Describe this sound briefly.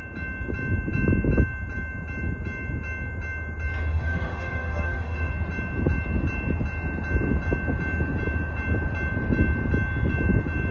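Railroad grade-crossing warning bell ringing in quick pulses over the low rumble of an approaching freight train, which grows louder.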